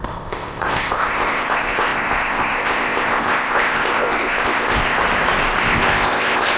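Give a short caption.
Audience applauding.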